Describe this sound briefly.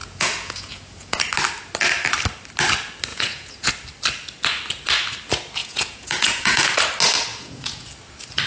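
Green slime squeezed and pulled by hand out of a plastic container, giving a run of irregular sticky pops and clicks.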